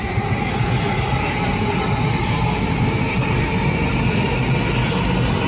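JR East E231-series electric commuter train pulling out of the platform, its motors and wheels running as it starts to move and slowly gathers speed. The rumble grows slightly louder as the train speeds up.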